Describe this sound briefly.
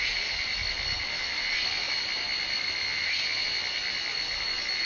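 Steady high-pitched chorus of insects in the trees.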